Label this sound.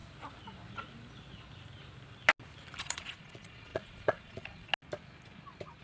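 snail shells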